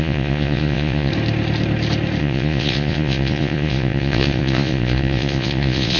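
Hitachi excavator's diesel engine idling steadily, with steel chains clinking and rattling now and then as they are handled around a cast stone slab.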